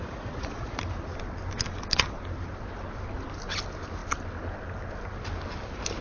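Steady rushing of river water, with a few sharp clicks and taps, the loudest about two seconds in.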